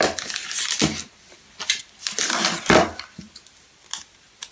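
Clear plastic protective film crinkling as it is handled and pulled at on an Apple TV 4's glossy casing, in two bursts, followed by a few light clicks near the end.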